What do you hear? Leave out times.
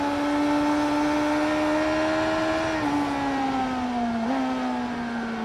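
2017 BMW S1000R's inline-four engine with an Akrapovic slip-on exhaust, heard onboard at speed and held at high revs with pitch climbing slowly.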